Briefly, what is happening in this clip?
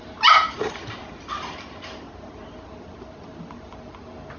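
Papillon puppy barking.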